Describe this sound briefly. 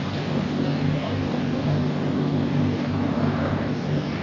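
Motorboat engine running steadily in the channel, a low, even drone.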